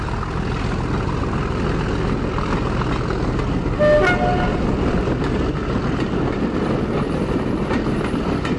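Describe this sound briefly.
Diesel locomotive running.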